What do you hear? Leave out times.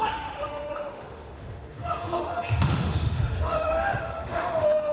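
Volleyball rally in a gym: the ball is served and repeatedly struck by hands and forearms, each hit a short slap, over players and spectators shouting and calling throughout.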